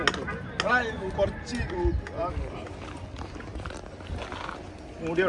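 Indistinct voices of several men talking off and on, with a few short clicks or light knocks in between.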